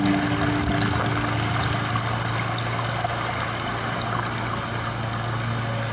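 Water trickling steadily in a small garden creek, with a low steady hum underneath.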